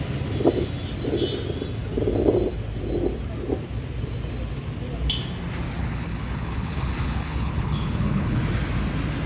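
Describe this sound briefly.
Steady low rumble of road traffic.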